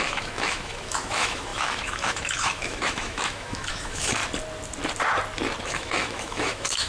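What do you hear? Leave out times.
Close-miked chewing and mouth sounds of a person eating spicy khichdi by hand, a dense, irregular run of sharp wet clicks and smacks.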